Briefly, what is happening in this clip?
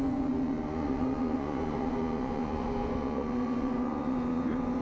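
Motorcycle engine under way over steady wind rush: the revs hold low.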